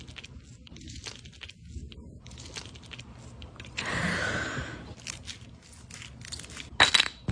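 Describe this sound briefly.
Close-up handling sounds of a mock skincare routine.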